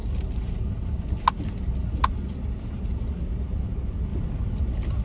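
Ford F-150 pickup driving on a sandy dirt road, heard from inside the cab: a steady low rumble of engine and tyres. Two short high chirps come through about one and two seconds in.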